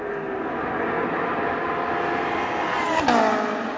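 KTM X-Bow's engine pulling hard, its pitch climbing, then a sharp pop about three seconds in as the car passes close and the pitch drops abruptly, the sound fading after.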